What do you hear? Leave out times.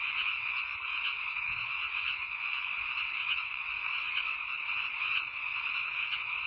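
A steady, unbroken chorus of many frogs calling, a dense mass of rapid trills that never pauses.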